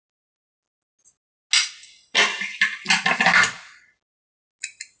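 Lipstick tube handled in the fingers: a sharp click, then a second and a half of clicks and rubbing, and two faint ticks near the end.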